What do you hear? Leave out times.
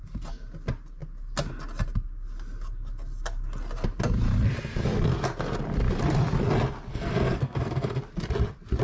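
Handling noise of a plastic warm-air duct and round vent outlet for a parking heater being pushed and fitted into a wooden cabinet: scraping and scattered knocks and clicks.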